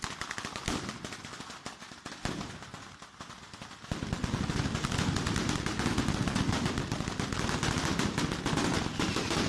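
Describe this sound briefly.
A ground-laid firecracker battery (Italian 'batteria') going off. It starts with a few separate bangs.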